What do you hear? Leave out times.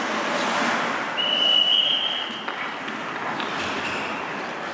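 Steady noise of an indoor ice rink during hockey practice.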